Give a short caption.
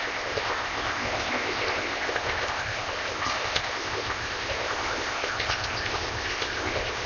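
Shallow river flowing: a steady rushing of water.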